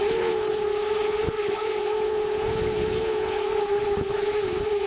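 RC aircraft's motor and propeller running steadily in flight, a constant buzzing whine whose pitch wavers slightly with throttle and manoeuvring. Two faint clicks come about one and a half seconds in and again near the end.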